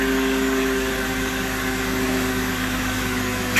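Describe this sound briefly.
Heavy diesel engine of lifting machinery running steadily at high revs under load.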